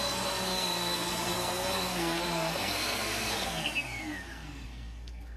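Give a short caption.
Upright vacuum cleaner running steadily.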